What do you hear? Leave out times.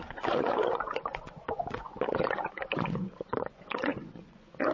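Muffled underwater gurgling and sloshing of water, with many irregular knocks and rubbing sounds, heard through a camera held in the sea while a diver moves and handles a sea bass.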